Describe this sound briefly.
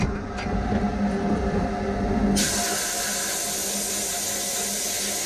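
Sandblasting in a blast cabinet: the steady hiss of air and abrasive from the blast gun, starting and stopping abruptly several times.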